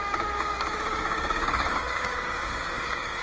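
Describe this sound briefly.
Go-kart engine running at low, moderate revs, its pitch easing down and picking up again several times as the kart rolls slowly, with a few faint clicks.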